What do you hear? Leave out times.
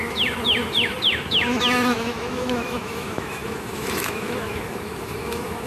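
Honey bees buzzing at an open hive, a steady hum.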